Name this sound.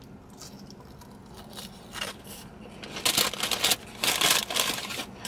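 chewing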